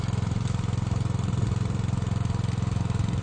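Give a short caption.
Honda tiller's small petrol engine running just after starting, at a steady, even note.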